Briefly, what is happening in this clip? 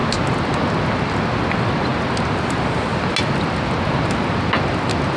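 Wood fire crackling.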